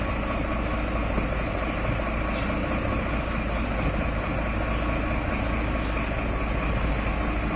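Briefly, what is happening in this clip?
Diesel engine of a crane truck running steadily with a deep rumble, keeping the truck-mounted hydraulic crane powered.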